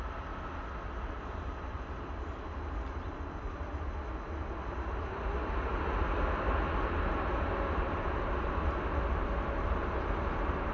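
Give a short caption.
Jet airliner engines.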